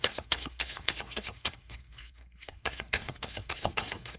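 Tarot cards being shuffled by hand: a quick, irregular run of card clicks and flicks, with a short pause about two seconds in.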